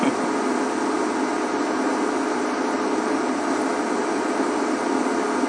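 Steady machine hum under an even hiss, unchanging in level.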